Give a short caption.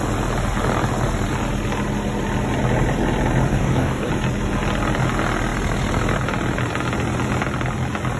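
Helicopter turbine engine and rotor running steadily, heard from inside the open, doors-off cabin with air rushing past, as the aircraft comes down onto a grassy landing site.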